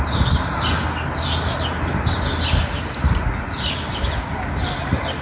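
Small birds chirping, a string of short, quick, falling calls several times a second, over a steady low rumble.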